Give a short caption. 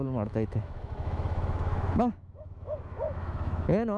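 Motorcycle engine idling steadily, with a man's drawn-out wordless calls several times, each rising and falling in pitch.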